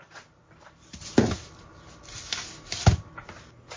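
Metal sheet pan of baked biscuits being set down on a woven placemat: a soft knock about one and a half seconds in and a sharper, louder knock about three seconds in, with faint handling rustle between.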